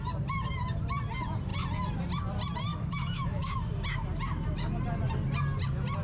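Many caged puppies yelping and whining over one another, a quick, unbroken stream of short high-pitched yips, over a steady low rumble.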